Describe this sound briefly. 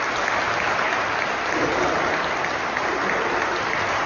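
Audience applauding steadily.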